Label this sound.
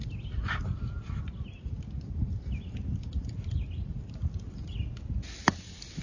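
campfire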